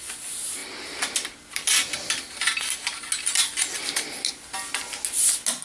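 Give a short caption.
Hand tube cutter being worked around 3/4-inch copper plumbing pipe: irregular metallic clicks and scrapes.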